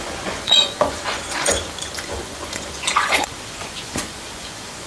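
Glassware and cutlery clinking and knocking on a metal serving tray. The loudest is a single sharp, ringing clink just under a second in, with a few softer knocks and faint liquid sounds after it.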